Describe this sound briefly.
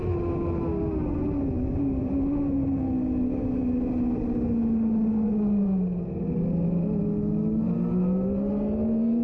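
Middleweight superbike's engine running hard at high revs under racing load.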